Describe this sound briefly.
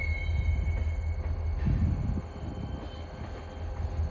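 Freight cars rolling down a rail yard hump at a distance: a steady low rumble.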